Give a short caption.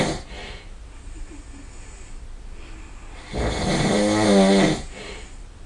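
A person snoring loudly.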